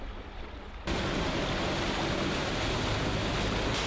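A loud, steady rushing noise that starts suddenly about a second in: an outboard-motor boat and its wake running past close by, with wind on the microphone.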